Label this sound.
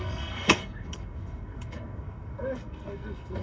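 hand sanding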